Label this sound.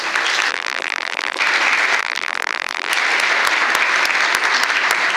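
applause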